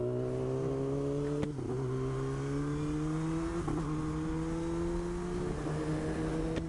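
Kawasaki Ninja ZX-10R inline-four engine pulling under way, its pitch climbing slowly, with short breaks about one and a half, three and a half and five and a half seconds in.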